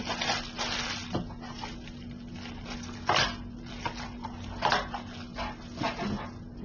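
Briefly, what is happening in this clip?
Plastic DVD case being handled on a desk: a string of separate sharp clicks and knocks.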